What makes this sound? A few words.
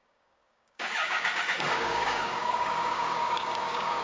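motorcycle engine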